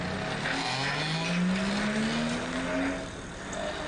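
Electric rear hub motor of a recumbent reverse trike whining as the trike accelerates away, the whine rising in pitch for about two and a half seconds, over tyre noise on a gravel drive.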